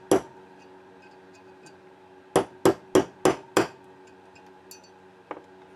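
Small hammer tapping a pin punch to drive the ejector pivot pin out of a Vz.50 pistol slide: two taps, a pause, then a quick run of six taps about four a second. Two faint clicks follow near the end.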